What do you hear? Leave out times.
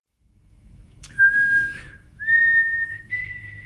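A woman whistling a slow tune through pursed lips.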